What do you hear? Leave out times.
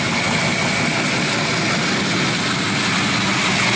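1977 Ford F-100 pro street pickup's engine running steadily at low speed as the truck creeps past.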